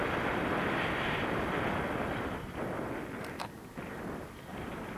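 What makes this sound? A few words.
wind noise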